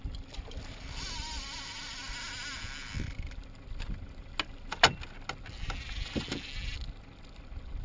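Fishing reel drag buzzing as a hooked salmon pulls line: one run of about two seconds starting about a second in, then a shorter one near the end. A few sharp knocks come in between, over a steady low rumble of wind and water.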